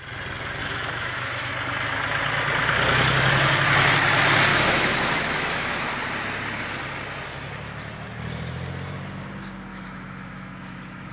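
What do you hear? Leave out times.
Diesel tractor engine pulling a loaded trolley.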